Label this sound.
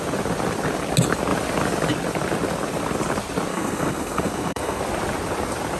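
spoon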